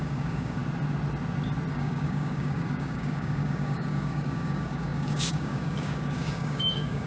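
Steady low hum of room background, with a faint click about five and a half seconds in and a brief, faint high beep near the end.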